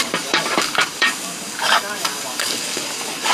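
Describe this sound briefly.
Okonomiyaki sizzling as it fries on a hot iron griddle. Metal tools scrape and tap on the griddle plate with many sharp, irregular clicks.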